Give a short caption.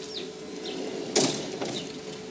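The sliding doors of an Oslo Metro MX3000 train closing.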